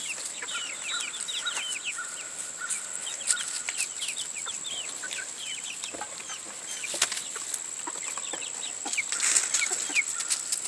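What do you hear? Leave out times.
Small flock of chickens softly clucking and peeping, a stream of short, high chirps one after another.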